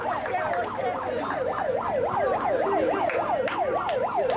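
A siren sounding a fast yelp: a pitch that sweeps up and drops back about four times a second, over crowd chatter.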